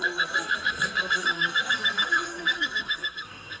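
Hornbills calling in an evening duet: a rapid, even run of short calls, about seven a second, with a short break past the middle, stopping shortly before the end.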